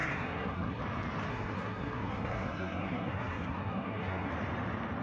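Steady outdoor street background noise, like distant traffic, with a brief louder rush right at the start.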